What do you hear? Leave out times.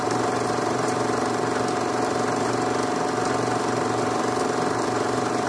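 16 mm film projector running steadily: a constant motor and mechanism hum with several steady tones that does not change.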